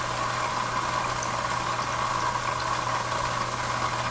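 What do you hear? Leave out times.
Aquarium filter running: a steady low hum with constant bubbling, trickling water.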